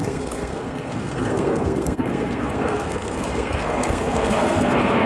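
Jet engines of a large twin-engine aircraft flying overhead, a rushing noise that grows steadily louder as it approaches.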